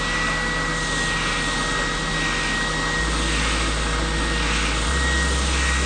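Oscillating spindle sander running with a steady high whine, an ash hammer handle sanded against its drum. The hiss swells and fades regularly, under a second apart.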